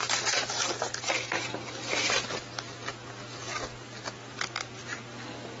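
Folded paper leaflet crinkling as it is unfolded by hand: a quick run of crackles in the first two and a half seconds, then a few scattered ticks.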